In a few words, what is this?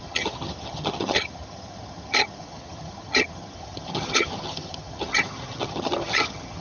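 clock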